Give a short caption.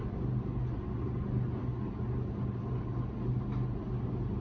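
A steady low machine hum runs throughout, with three short sharp knocks spread through it.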